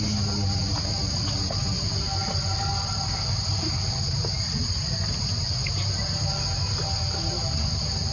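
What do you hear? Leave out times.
A steady, shrill insect chorus holding two high pitches without a break, over a low background rumble.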